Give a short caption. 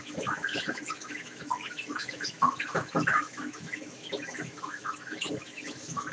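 Water trickling and splashing in a small enclosure water basin, with a steady run of irregular drips and small splashes.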